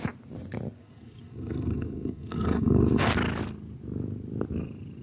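Cat purring close up, a low rapid rumble that swells and fades, with a brief louder rustle about three seconds in.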